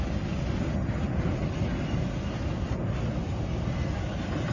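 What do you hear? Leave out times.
Container freight wagons rolling past close by: a steady, loud rumble of steel wheels on the rails.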